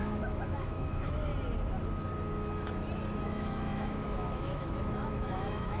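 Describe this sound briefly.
Swinging boat amusement ride running.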